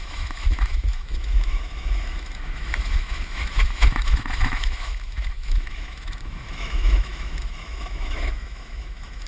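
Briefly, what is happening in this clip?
Wind rumbling on a GoPro's microphone while snowboarding.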